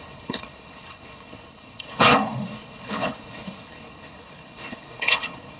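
Split pieces of seasoned white oak loaded into the firebox of a stainless-steel camp wood stove: one loud metallic clank with a brief ring about two seconds in, and a few lighter wooden knocks and taps before and after.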